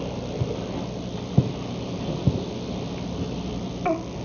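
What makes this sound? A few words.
baby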